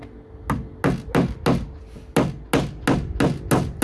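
Claw hammer driving a nail into a plywood board: about ten sharp blows, four in quick succession, a short pause, then a faster run of six.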